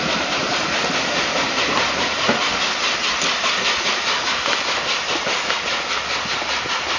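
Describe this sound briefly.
Heritage-railway passenger coaches pulling away and drawing off down the line, their wheels clacking in a steady rhythm over rail joints and pointwork.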